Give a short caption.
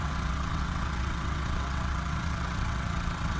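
Engine of a Kellfri ATV backhoe running steadily, powering the hydraulic digging arm as it scoops soil out of a pit.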